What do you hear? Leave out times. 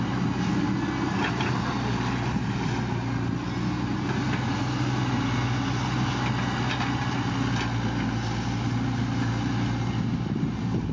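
Diesel engine of heavy earth-moving machinery running steadily at a constant pitch, with a few sharp knocks scattered through.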